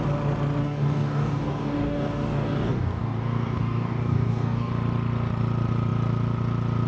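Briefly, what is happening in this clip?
Briggs & Stratton engine of a Toro TimeMaster 30-inch walk-behind gas lawn mower running steadily.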